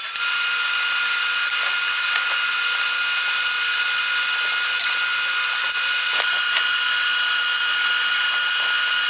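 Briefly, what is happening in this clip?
Electric pressure washer running: a steady motor whine over the hiss of the water jet, stopping and restarting a few times.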